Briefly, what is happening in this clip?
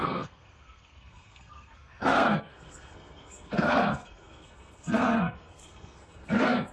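Kangaroo calling.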